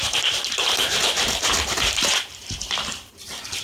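Paper mailer envelope crinkling and rustling as it is cut open with scissors and handled, with many small crackles and snips; it goes quieter for about a second before the crinkling picks up again at the end.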